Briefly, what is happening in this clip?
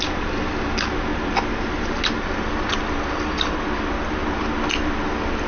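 Close-miked chewing of crab meat: wet mouth clicks and smacks at irregular moments, over a steady low hum.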